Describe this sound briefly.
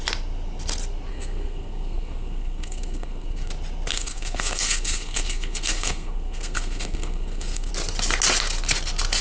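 Origami paper rustling and crinkling as hands fold and crease it, with scattered sharp crackles.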